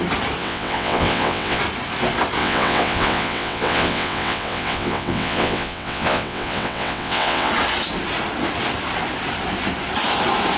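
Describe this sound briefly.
Clear plastic packing bags rustling and crinkling as they are handled.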